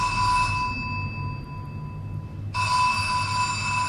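Telephone bell ringing in two rings: the first ring stops about a second in, and after a short pause the second begins near three seconds and carries on.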